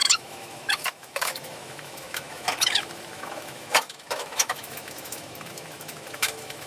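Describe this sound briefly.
Loose metal car parts being handled and moved about: irregular clinks, clanks and short scrapes of sheet metal and hardware, on and off throughout.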